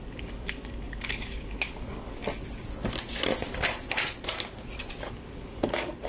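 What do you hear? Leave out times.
Plastic LEGO bricks clicking and clattering as pieces are handled and pressed together: irregular sharp clicks, several in quick clusters.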